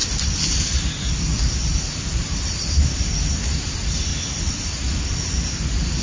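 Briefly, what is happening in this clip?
Outdoor ambience: insects chirping steadily in high, rapid pulses over a constant low rumble, with a few faint clicks.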